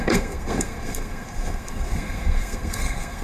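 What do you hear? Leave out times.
Light clicks and taps of metal parts as a Crane Plus laptop stand's bar is handled and a thin metal machine bushing is fitted onto it, the spring-loaded piece held down by hand. Three sharper clicks stand out.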